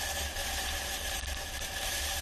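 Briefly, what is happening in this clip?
Mountain bike coasting downhill on a concrete road: steady wind rush on the microphone and tyre noise, with a few sharp clicks and rattles from the bike and camera over bumps.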